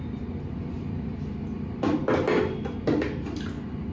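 A few sharp knocks and rattles of small makeup items being handled and set down, clustered about two seconds in with one more about a second later, over a steady low room hum.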